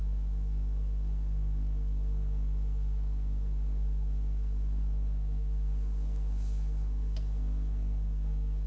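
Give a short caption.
Steady low electrical hum that does not change.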